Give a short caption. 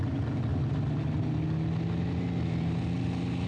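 Case IH light limited super stock pulling tractor's engine under load.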